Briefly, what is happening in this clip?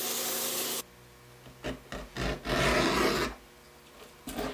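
Irregular scraping strokes of a hand tool shaping a knife's wooden handle scales.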